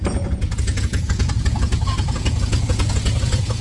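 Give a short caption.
Square-body dump truck's gasoline engine running steadily with its carburetor open. The carburetor's float needle is sticking and letting fuel push out past it, so the engine is running flooded.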